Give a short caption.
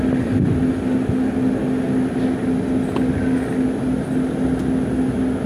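Steady hum and rumble of an Indian Railways electric intercity express train.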